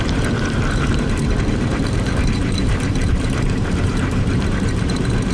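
Spinning fishing reel being cranked to retrieve line: a fast, steady run of fine mechanical clicking, with a sharper knock about three seconds in.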